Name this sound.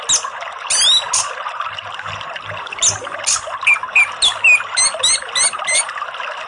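thrush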